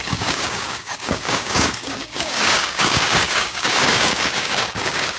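Plastic sheeting and a woven plastic sack rustling and crinkling as they are pulled and worked by hand over a wrapped bundle, in uneven scratchy rustles.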